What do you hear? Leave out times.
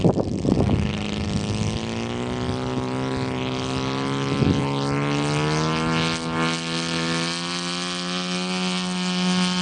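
Engine of a giant-scale RC warbird model airplane opening up for its takeoff run.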